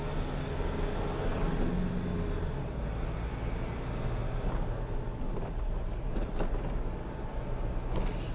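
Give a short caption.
Vehicle engine running while driving, its pitch rising and falling several times as it speeds up and eases off, over a constant low road rumble.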